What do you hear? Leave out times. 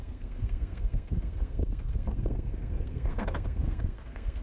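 Yeti SB6c mountain bike being ridden over a rough dirt trail: heavy wind rumble on the camera microphone, with frequent clicks, knocks and rattles from the bike and tyres.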